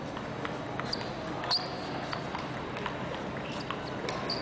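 Hardbat table-tennis rally: the ball clicking off sponge-less pimpled paddles and bouncing on the table, a sharp irregular tick every half second or so, some with a brief high ring, over the steady hum of a large hall.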